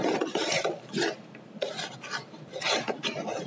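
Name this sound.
paper rustling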